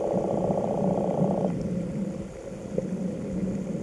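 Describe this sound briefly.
Steady, muffled underwater rumble picked up by a submerged camera.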